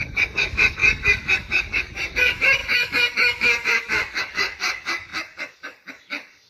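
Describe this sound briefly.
A duck call blown by mouth in a competition calling routine: runs of rapid quacks, each run starting loud and tapering off, broken by short pauses.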